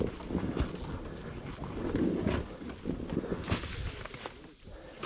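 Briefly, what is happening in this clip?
Off-road dirt bike engine at low, uneven revs as it crawls over rock, with frequent knocks and clatter from the bike.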